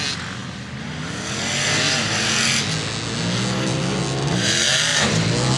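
Side-by-side UTV engine revving hard on a dirt track, its pitch rising and falling with the throttle and growing louder as it approaches. A brief rushing hiss comes about four and a half seconds in.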